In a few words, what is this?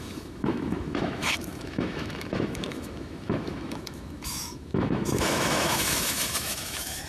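firework shell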